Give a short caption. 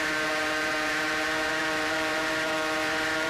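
Brushless electric motor and propeller of an FPV fixed-wing RC plane in flight, a steady whine heard close through the onboard camera's microphone, with rushing wind noise underneath.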